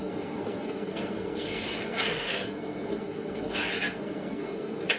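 A metal ladle scraping and knocking against a large cooking pot: a few short scrapes and a sharp clink near the end, over a steady low hum.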